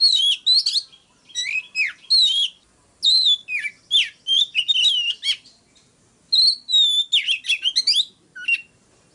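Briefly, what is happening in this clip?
Male Oriental magpie-robin singing: a long, varied run of quick high whistled notes and sweeping phrases, delivered in bursts with short pauses between them.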